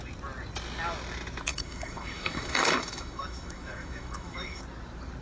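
Small scissors snipping a printed photo: a few faint snips, with one sharp, louder snip about two and a half seconds in.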